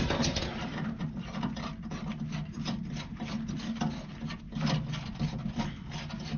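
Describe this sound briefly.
Hand ratchet clicking in quick runs as a 13 mm socket works a rusted exhaust bolt.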